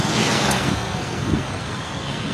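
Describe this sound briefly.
City road traffic heard while moving along a street: a steady rumble of engines and tyres.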